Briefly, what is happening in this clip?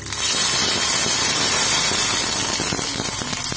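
Water poured into a small pan of hot oil tempered with mustard seeds and curry leaves.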